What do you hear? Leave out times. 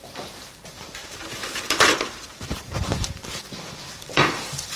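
Kitchen utensils being handled on a worktop: a few scattered knocks and clatters.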